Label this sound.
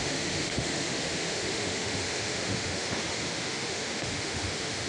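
waterfall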